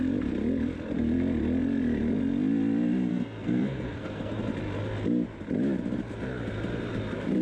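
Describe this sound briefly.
2018 KTM 300XC's 300 cc two-stroke single-cylinder engine revving hard and falling back over and over as the bike is ridden along a rough trail.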